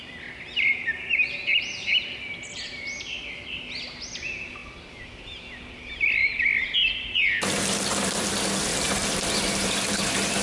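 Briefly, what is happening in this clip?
Small birds chirping over a quiet background.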